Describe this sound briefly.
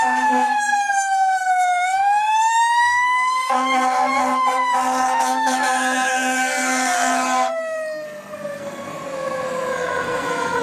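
Fire engine sirens wailing, rising and falling in slow sweeps, with long stretches of repeated air horn blasts over them.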